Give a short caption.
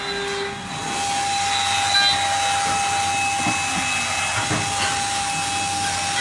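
CNC router spindle running with a steady high whine made of several tones.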